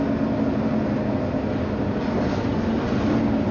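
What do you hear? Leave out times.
Mercedes-Benz Citaro bus's OM 457 hLA six-cylinder diesel idling steadily while the bus stands at a stop, with a steady low hum.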